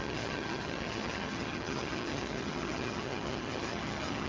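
Cars of a BNSF manifest freight train rolling past at a grade crossing: steady, loud wheel-on-rail noise that keeps up without a break.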